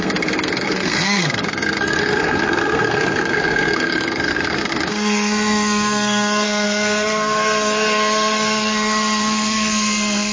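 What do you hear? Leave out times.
Small piston engine of a radio-controlled Avro CF-105 Arrow model running steadily.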